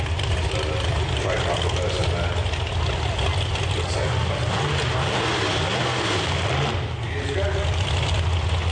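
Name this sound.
race car engine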